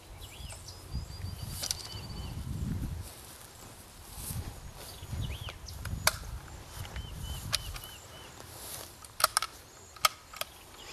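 Footsteps and camera handling in grass, heard as uneven low rumbling thuds, with several sharp clicks or snaps, most of them near the end, and faint short bird chirps in the background.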